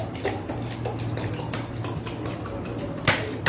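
Close-up eating sounds: wet chewing and smacking of crispy pata in kare-kare sauce, with small clinks of a fork against plates and two sharper clacks about three seconds in, over a steady low hum.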